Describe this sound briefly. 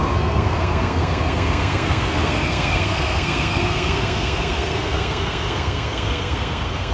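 81-71M metro train pulling out of a station.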